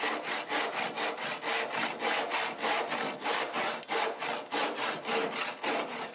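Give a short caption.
Handsaw cutting through a wooden board at a 45-degree angle, in steady, even back-and-forth strokes.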